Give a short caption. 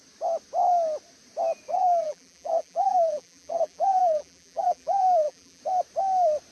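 Spotted dove cooing in the 'thổ' style.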